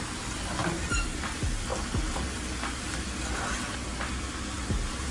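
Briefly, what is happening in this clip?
Chopped cabbage, onion and bacon sizzling in oil in a frying pan while a plastic slotted spatula stirs and tosses it, with scattered soft clicks and scrapes of the spatula against the pan.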